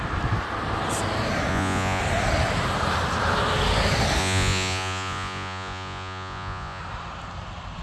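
A car passing on wet road. The tyre hiss and engine swell to a peak about three and a half seconds in, then fade away.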